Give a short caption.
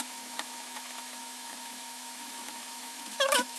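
Scattered small clicks and taps as the plastic parts of a Fitbit Charge 3 fitness tracker are handled and pushed back together with a precision screwdriver bit.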